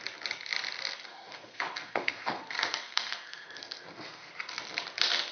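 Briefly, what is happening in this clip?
Plastic vacuum-bagging film and release layers crinkling, crackling and tearing as they are peeled off a cured fiberglass-and-epoxy layup.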